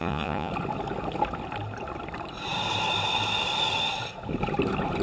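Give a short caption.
Scuba diver breathing through a regulator underwater.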